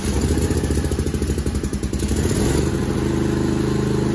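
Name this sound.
tractor engine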